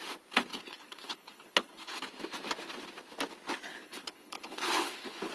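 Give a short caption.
Rubbing and scraping with scattered small clicks: hands working a rubber lower radiator hose back onto the radiator's outlet.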